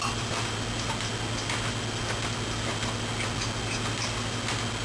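Eating soup with a spoon from a plastic container: small, irregular clicks and ticks a few times a second, over a steady low hum.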